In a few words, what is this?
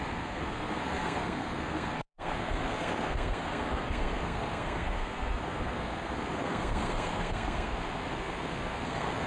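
ocean waves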